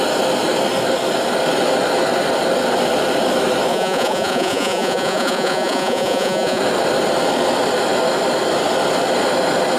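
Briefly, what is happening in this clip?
Hand-held gas torch burning with a steady rushing flame, heating the tang of a hardened steel blade to draw it soft.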